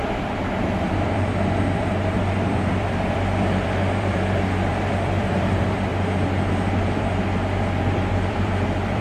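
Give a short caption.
Tokyo Metro Marunouchi Line subway train running.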